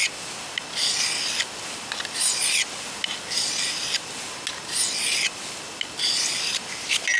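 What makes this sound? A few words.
knife sharpening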